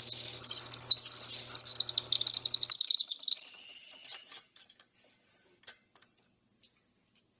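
A drill press spinning a pen barrel trimmer as it trims the ends of pen blanks: a wavering, high-pitched squeal of the cutter against the wood over a steady motor hum. The hum stops about three seconds in, and the squeal dies away a second or so later, leaving near silence with a couple of faint clicks.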